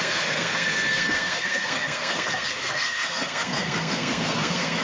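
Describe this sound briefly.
Kaman K-1200 K-MAX helicopter running on the ground during start-up, its turboshaft engine giving a steady whine over an even rhythmic beat from the intermeshing rotors.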